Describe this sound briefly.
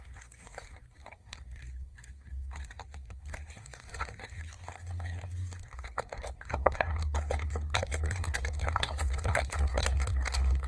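A bar of Pears soap worked by wet hands into thick lather.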